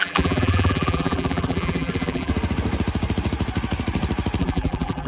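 Yezdi Adventure motorcycle's single-cylinder engine starting about half a second in, then idling through its stock black muffler with a steady, fast exhaust pulse.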